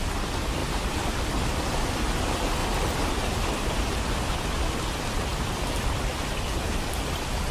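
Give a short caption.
Steady rain falling, an even hiss that neither rises nor falls.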